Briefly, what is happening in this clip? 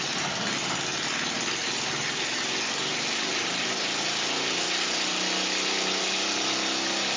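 Small engine running at speed on a homemade brake dyno during a test run, a loud steady mechanical running noise.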